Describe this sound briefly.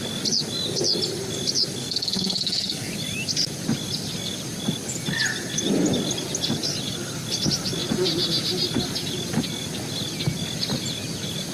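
Outdoor nature ambience: many short bird chirps in quick runs over a steady, pulsing insect trill, with a couple of brief low sounds in between.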